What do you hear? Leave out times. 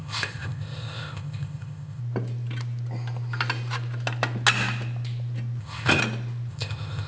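Scattered metal clicks and clinks of drum-in-hat parking brake shoes and their springs being worked into place over a rear wheel hub and into the adjuster, with a steady low hum underneath.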